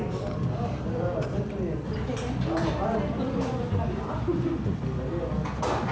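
Indistinct chatter of several people talking in a restaurant, with a few short clicks or clinks; the loudest one comes near the end.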